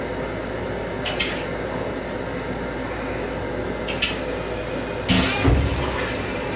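Stainless-steel train toilet flushing: two short hisses of rinse water, then a louder rushing flush with a low thud about five and a half seconds in, over a steady background rumble.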